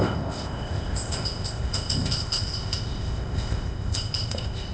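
Flatware clinking against itself and the dishwasher's cutlery basket as pieces are set in: a run of light clicks, then two sharper clinks near the end.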